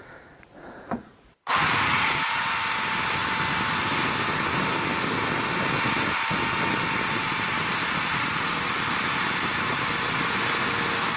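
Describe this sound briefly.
Cordless jigsaw cutting a rectangular opening through a wooden baseboard side.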